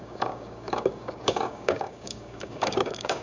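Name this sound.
ratchet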